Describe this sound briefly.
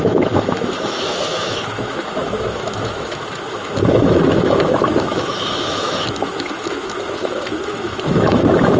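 A scuba diver breathing through a regulator underwater: a short hiss on each inhale.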